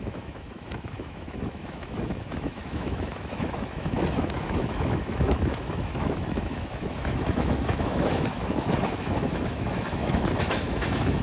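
Indian Railways express train running on the tracks, heard from aboard, with wind rushing over the microphone. The rumble grows louder about three and a half seconds in.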